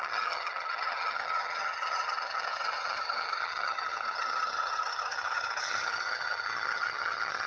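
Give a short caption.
Model railway train running on metal track.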